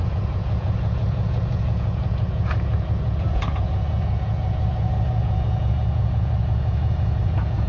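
Pickup truck engine idling steadily as the truck backs slowly under a fifth-wheel trailer's hitch, with two light knocks near the middle.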